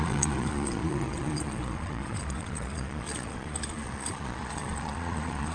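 Road traffic: cars passing on a multi-lane street, heard as a steady rumble of engines and tyres.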